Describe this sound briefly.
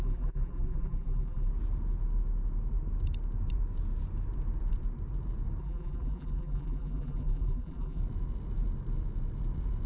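A car driving through city traffic, heard from inside the cabin: steady low rumble of engine and tyre noise on the road.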